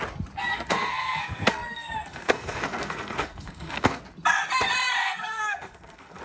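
Gamecocks crowing twice, one crow about half a second in and a louder one just before the midpoint of the second half, over scattered sharp knocks and clicks.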